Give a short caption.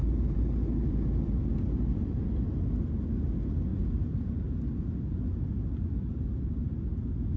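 Airliner cabin noise heard from a window seat.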